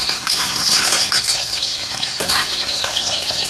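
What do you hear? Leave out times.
Dry pasta going into a steel pot of boiling water.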